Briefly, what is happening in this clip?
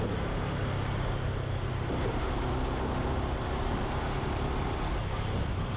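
Honda Super Cub C125's single-cylinder four-stroke engine running while riding.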